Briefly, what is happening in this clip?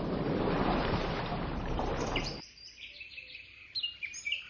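Sound-machine nature recordings.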